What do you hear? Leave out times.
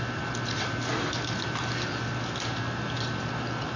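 Poodle licking and smacking at a drinking straw held up to its mouth: scattered short, wet clicks.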